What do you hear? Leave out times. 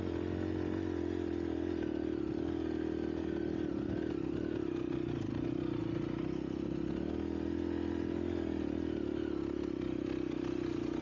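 Honda CRF150L single-cylinder four-stroke trail bike engine running steadily while pulling uphill on a dirt trail.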